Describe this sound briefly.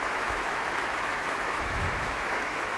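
Congregation applauding steadily in a large church.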